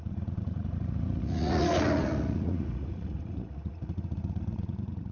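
Harley-Davidson XL 1200 Sportster's V-twin engine running on the road, picked up by a helmet-mounted camera. A broad rushing whoosh swells and fades about two seconds in.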